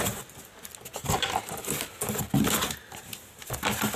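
Cardboard box flaps and polystyrene foam packing being handled as the box is opened: irregular rustling, scraping and light knocks.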